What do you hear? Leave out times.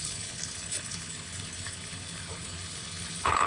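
Butter, olive oil and minced garlic sizzling steadily in a deep saucepan on high heat.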